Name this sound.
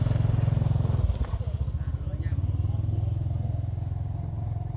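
vehicle engine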